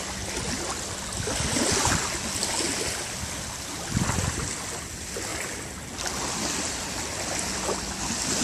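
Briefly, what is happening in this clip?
Small, gentle sea waves lapping and breaking on a sandy shore: a steady wash of water with frequent small splashes.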